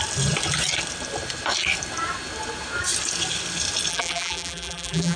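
Batter-coated chicken pieces dropped into hot oil in an iron kadhai, the oil sizzling softly, with a few sharp clicks as pieces go in.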